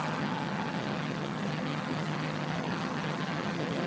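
Steady room noise with a faint low hum, even throughout, like ventilation running in a large gym room.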